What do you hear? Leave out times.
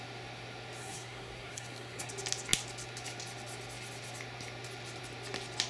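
Sparse light clicks and taps of steel pistol parts being handled and wiped by hand.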